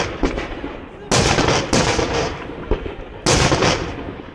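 Aerial firework shells bursting: a string of loud bangs, about six in under five seconds at uneven intervals, each trailing off in a rumbling echo.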